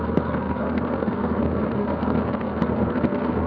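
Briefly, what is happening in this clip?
Road noise from an action camera mounted beside a road bike's front wheel at speed: a steady rushing hum of the tyre on coarse tarmac, with wind and small rattling clicks.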